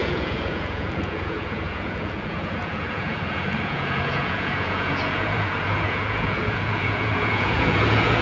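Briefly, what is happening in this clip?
Steady rumble and hiss of background noise.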